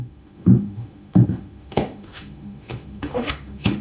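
Tarot cards being handled: a faint string of short, light taps and flicks, about one every half second to second.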